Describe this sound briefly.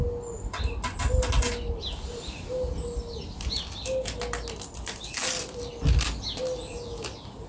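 A pigeon cooing in repeated phrases of short, low, slightly falling notes, with small birds chirping faintly above.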